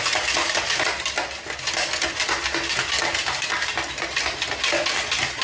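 Stainless steel shaker bottle being shaken hard by hand to mix cold coffee, ice cubes rattling against the metal in a fast, continuous clatter.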